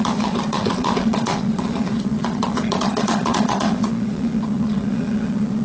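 A table knife clicking and scraping against a mayonnaise container in quick, irregular taps, stopping about three and a half seconds in. A steady low hum runs underneath.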